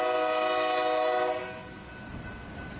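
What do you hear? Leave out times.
EMD GP9 diesel locomotive approaching with its engine rumbling and a steady high ringing underneath.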